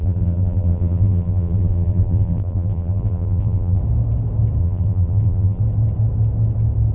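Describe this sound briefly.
Car driving, heard from inside the cabin: a steady low rumble of tyres and engine.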